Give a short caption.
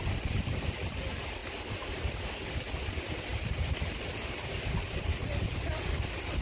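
Steady rushing outdoor noise with a gusty low rumble of wind buffeting the microphone.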